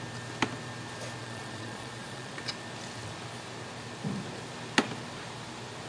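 Steady kitchen room hum with a faint held tone, broken by a few sharp clicks and taps, the loudest about two thirds of the way through, and a short low knock just before it.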